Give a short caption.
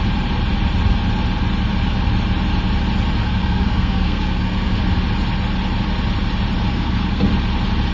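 Refuse collection lorry's diesel engine running at idle.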